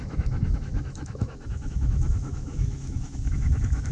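A German Shepherd panting in a quick, even rhythm, close to the microphone.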